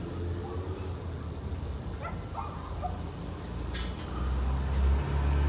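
Outdoor ambience: a steady low rumble that grows louder about four seconds in, with a few faint short calls around two seconds in and a single sharp click shortly after.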